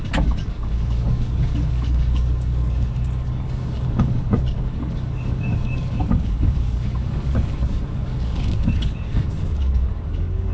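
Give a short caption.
Jeep Cherokee driving slowly while towing a log arch loaded with a black oak log of about 2000 lb. A steady low engine drone runs throughout, with frequent irregular knocks and rattles.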